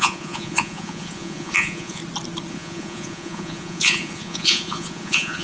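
Close-miked chewing of a mouthful of Chinese takeout, with wet mouth clicks and smacks at irregular moments, the loudest about two and four seconds in. A steady low hum runs underneath.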